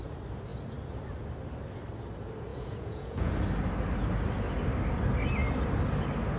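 Steady outdoor background noise with a few faint short high chirps. It steps up louder about three and a half seconds in and drops back just before the end.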